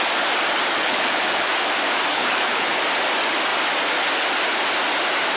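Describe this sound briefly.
Orenda OTF-3 industrial gas turbine, an aeroderivative of the Orenda Type 14 turbojet burning gaseous propane, running steadily at speed, the display reading about 7,000 rpm.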